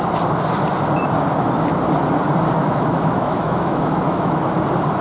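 Steady low rumble that holds at an even level, with a few faint high bird chirps over it.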